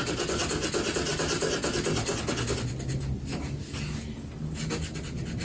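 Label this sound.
pencil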